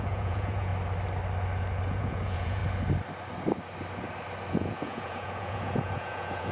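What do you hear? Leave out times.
A train running.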